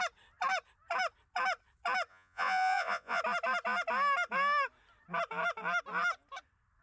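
Geese honking: a loud run of short honks and clucks, about two a second at first, then a faster, denser stretch with one longer drawn honk about two and a half seconds in, and a last short run that stops about a second before the end.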